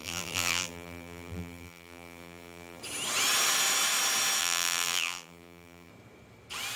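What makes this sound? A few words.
drill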